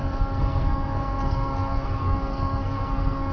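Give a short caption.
A steady hum made of several even tones over a low rumble.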